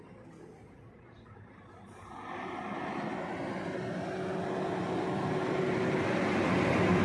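A passing vehicle: a rushing noise that rises from about two seconds in, grows steadily louder toward the end, then starts to fade.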